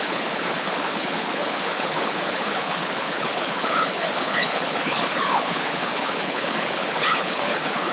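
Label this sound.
waterfall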